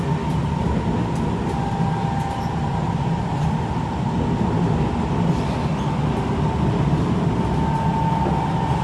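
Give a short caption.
Kawasaki C151 metro train running, heard from inside the carriage: a steady rumble of wheels on the track under the whine of the traction motors.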